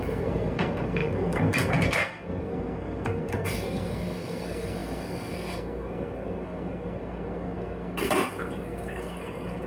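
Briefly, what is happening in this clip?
Steady low hum of a Metro-North M7 electric railcar running, heard inside its restroom, broken by a few short knocks and clicks.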